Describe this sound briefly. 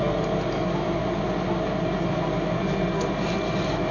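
Small plastic building bricks clicking and rubbing as they are handled and pressed together: scattered light clicks over a steady low hum.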